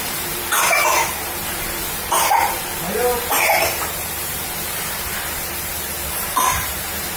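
A person coughing in short bouts, three in the first half and a single cough near the end, with a brief rising voiced sound in the middle.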